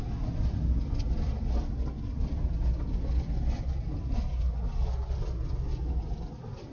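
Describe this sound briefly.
A vehicle driving along a rough dirt road, heard from inside.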